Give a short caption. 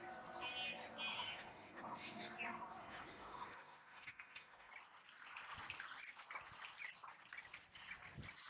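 Kingfisher calling.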